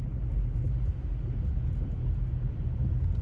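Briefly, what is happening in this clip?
Steady low rumble of a car being driven, heard from inside the cabin: engine drone and road noise.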